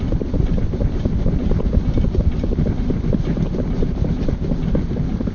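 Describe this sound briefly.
Shetland pony's hooves clip-clopping on a tarmac road as it pulls a cart, a steady run of sharp hoofbeats over a low rumble.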